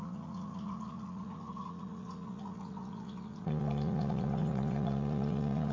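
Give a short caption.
Siemens EQ.6 series 300 bean-to-cup coffee machine brewing: its pump running with a steady hum while coffee pours into the mug.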